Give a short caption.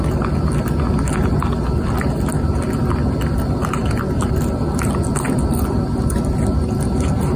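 American cocker spaniel gnawing on a knotted chew bone.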